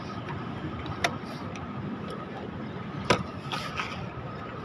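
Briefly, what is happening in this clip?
Steady background noise with a faint high hum and a few sharp clicks and knocks scattered through it.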